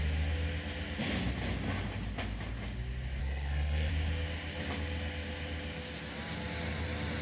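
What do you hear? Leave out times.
Diesel engine of a truck-mounted crane running steadily.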